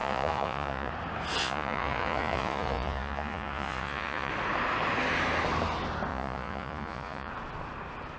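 Road traffic: a passing vehicle's engine and tyre noise swells to a peak about four and a half to five and a half seconds in, then fades away.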